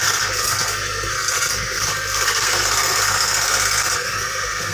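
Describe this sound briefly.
Water splashing onto a concrete floor in repeated pours as a man washes himself, over a steady low machine hum.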